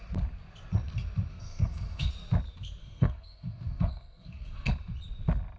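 Basketballs bouncing on a hardwood gym floor, a run of dull thumps about two to three a second, the loudest from a ball dribbled close by near the end, with short high sneaker squeaks between them.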